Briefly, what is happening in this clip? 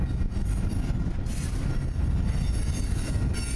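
Double-stack intermodal freight train's well cars rolling past close by: a heavy steady rumble of steel wheels on rail, with high-pitched wheel squeal coming and going.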